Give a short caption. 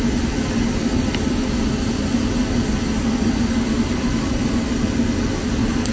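90% gas furnace running steadily while it fires: a constant hum with a steady low tone over an even rushing noise.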